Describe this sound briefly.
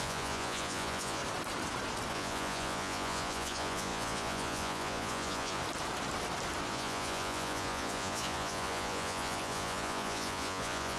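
Steady rain falling, with scattered sharper drops picked out over the even patter.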